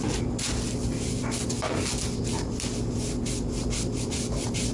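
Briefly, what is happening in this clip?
Paintbrush bristles brushing paint onto the flat wooden side panel of a table in quick, repeated back-and-forth strokes.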